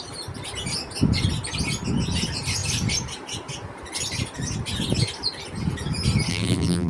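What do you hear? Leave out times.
Birds chirping and twittering, with scattered small clicks and crunches of a rose-ringed parakeet's beak biting into corn on the cob, and irregular low rumbles.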